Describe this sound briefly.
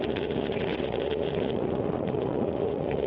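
Steady rushing wind noise on the microphone of a camera moving through city road traffic, mixed with the running of car engines and tyres on the road.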